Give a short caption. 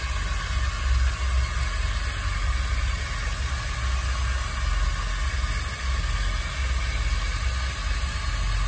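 Power drill running steadily, spinning a mixing rod through thick, high-viscosity insulation coating in a plastic pail.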